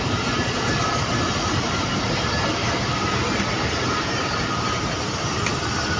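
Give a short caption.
Pakistan Railways passenger coaches of a departing express rolling past close by: a steady, unbroken noise of wheels running on the rails.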